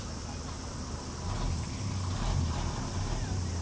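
Street traffic going past: a city bus and cars, with a steady low engine rumble and road noise.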